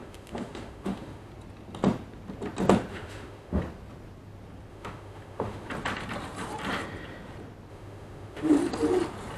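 An old model locomotive's small electric motor whirring in short spurts as it is nudged by hand along the track. Its wheels click and knock on the rails in between. It stalls instead of running, and the owner wonders whether its electrical pickups are to blame.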